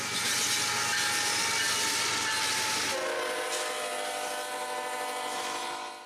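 A freight locomotive's multi-chime air horn sounding a long chord as an intermodal train passes, the chord dropping in pitch about two and a half seconds in as the locomotive goes by, over the rumble and clatter of the train. The sound fades out near the end.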